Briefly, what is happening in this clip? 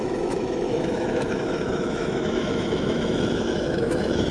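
HG P802 8x8 RC truck's 550 brushed electric motor and geared drivetrain whirring as it crawls over tree roots, with tyres scraping on the wood.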